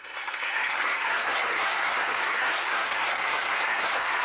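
Crowd applause that starts about a third of half a second in, builds within half a second and then goes on steadily.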